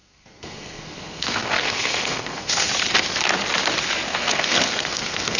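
Dense crackling, rustling noise that starts faintly about half a second in and turns loud about a second in, made of many small irregular crackles.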